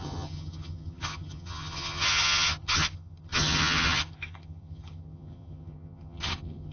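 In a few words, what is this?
tool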